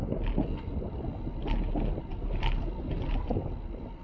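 Wind rumbling on an action camera's microphone while cycling, with tyre noise on the asphalt. Scattered sharp clicks and rattles from the bike come about once a second as it rolls over the cracked road surface.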